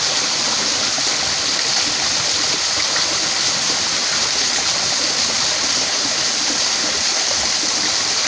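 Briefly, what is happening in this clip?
Steady hiss and patter of a thin waterfall at low flow, dropping clear of the rock face and splashing onto the stones below.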